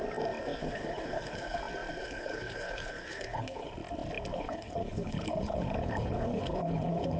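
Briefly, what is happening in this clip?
Muffled underwater ambience recorded through a camera housing on a coral reef: a dense, low crackling noise.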